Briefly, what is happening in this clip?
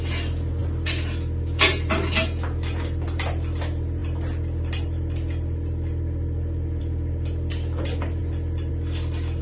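Metal clinking and rattling from a chain hoist's chain, with a steady low hum underneath.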